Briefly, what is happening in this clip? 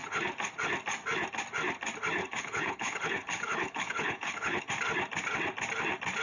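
Old black stationary engine starting up.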